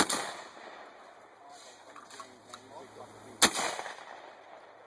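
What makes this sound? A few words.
shotgun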